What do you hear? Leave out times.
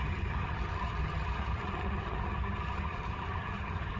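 ICP Savannah light aircraft's engine and propeller running steadily as the plane rolls along on its wheels, with heavy wind rumble on the outside-mounted microphone.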